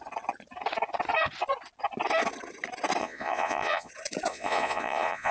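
Coloured pencil scratching on paper in quick, irregular shading strokes, with several short pitched calls over it.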